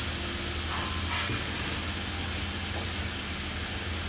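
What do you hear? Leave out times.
Small metal tools clicking against the brass wheels and arbors of an orrery's gearbox.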